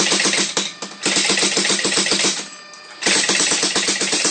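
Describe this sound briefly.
Mechanical power hammer striking hot steel in rapid, evenly spaced blows.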